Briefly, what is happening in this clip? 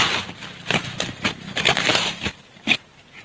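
Digging in grass and loose soil around a wild gadung yam vine.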